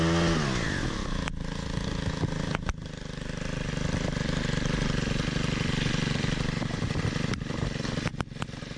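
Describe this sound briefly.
Stihl KM 90 R power head driving an articulating hedge trimmer attachment.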